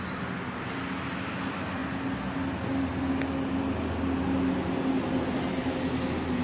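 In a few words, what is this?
engine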